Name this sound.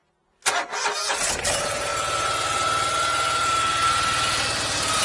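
engine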